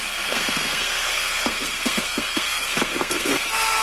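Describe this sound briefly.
Electric hand mixer running with its beaters in a metal bowl of cake batter: a steady motor whine with many small clicks.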